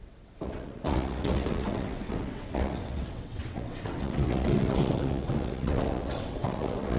Maribor, Slovenia, Slomškov trg - Two persons staircase running
A short run down the staircase in the hall.